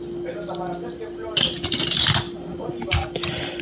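Handling noise close to the microphone: a few light clicks and a brief rustling scrape about halfway through, as a small die-cast toy car and the phone holding the camera are handled.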